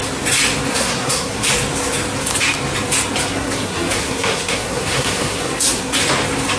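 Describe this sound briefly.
Speed Queen front-loading washer tumbling a load of clothes in its drum: a steady machine hum with frequent, irregular clinks and knocks.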